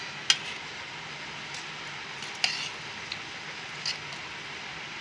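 Stainless steel ladle knocking against a steel pot of kheer as it is stirred: a loud ringing clink at the start, another just after, then two lighter clinks. A steady low hum runs underneath.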